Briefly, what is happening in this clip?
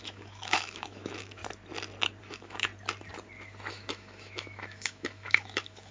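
Close-miked biting and chewing of crunchy pan-fried vegetable dumplings (gyoza).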